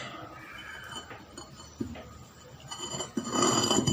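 Upper stone of a traditional hand quern being handled by its metal rod handle: a faint tap about two seconds in, then from about three seconds rough stone-on-stone scraping with light clinking as the upper stone is lifted off the lower one.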